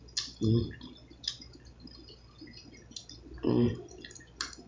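Close-miked eating of cooked blue crab: about five sharp clicks and cracks as shell is picked apart and meat is eaten. Two short voiced hums come from the eater, about half a second in and about three and a half seconds in.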